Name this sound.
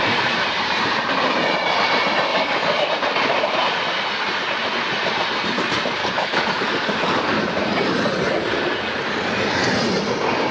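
passenger train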